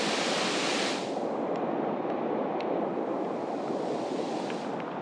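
Muddy stream rushing over rocks, a steady loud wash of water that turns duller about a second in and brightens again near the end.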